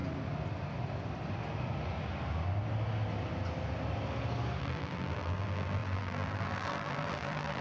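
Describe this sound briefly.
1982 Chevrolet S-10 pickup with a 350 small-block V8, and the car racing it, accelerating hard down a drag strip. The engine note climbs in pitch again and again as they shift up through the gears.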